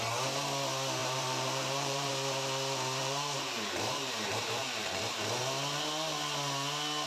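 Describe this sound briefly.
Husqvarna 550 XP Mark II 50 cc two-stroke chainsaw running hard while cutting firewood rounds. Its pitch sags and recovers again and again as the chain loads up in the wood.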